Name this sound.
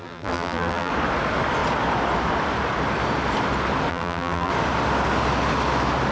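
tram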